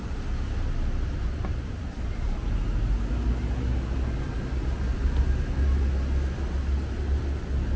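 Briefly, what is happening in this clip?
City street ambience: a low, uneven rumble of road traffic.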